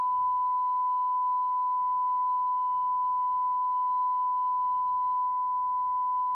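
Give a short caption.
Steady 1 kHz line-up tone of the kind recorded with colour bars at the head of a videotape, used as the audio level reference.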